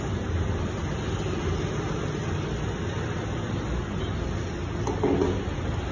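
Steady roar of a gas range burner under a frying pan. About five seconds in, a short scrape and knock as the pan is set back on the burner grate.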